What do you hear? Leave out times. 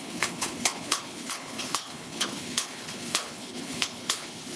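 Chopped ribeye sizzling on a steel flat-top griddle.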